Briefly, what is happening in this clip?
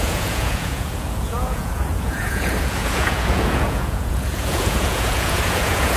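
Surf washing onto a sandy beach, mixed with wind buffeting the microphone.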